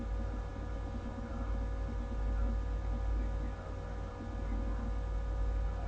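Steady electrical hum on the recording microphone, strong and low, with several constant higher whining tones above it and a faint rumbling murmur underneath.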